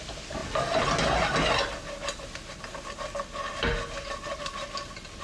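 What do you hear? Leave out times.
Chicken wings sizzling in melted garlic butter in a skillet as the pan is shaken and tossed, the food sliding and rattling around the pan.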